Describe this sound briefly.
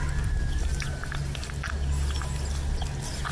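Fingers scratching and picking in wet sand and seagrass: a scatter of small clicks and scrapes over a steady low rumble.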